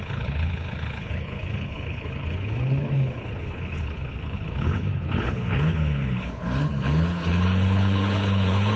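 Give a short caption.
Isuzu TFR diesel pickup doing a burnout. After a few short revs.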